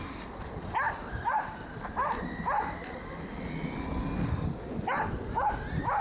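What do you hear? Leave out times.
Welsh corgi barking in bursts of short, sharp barks while chasing a radio-controlled toy truck.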